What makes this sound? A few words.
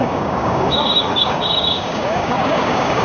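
traffic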